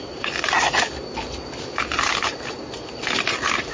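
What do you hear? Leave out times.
Irregular crackling and snapping as the papery husks are peeled off fresh bamboo shoots by hand, mixed with the rustle and crunch of dry bamboo leaves underfoot.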